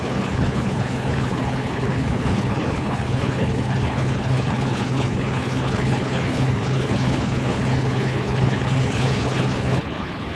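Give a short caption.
Steady low drone of a tour boat's engine under rushing wind and water noise.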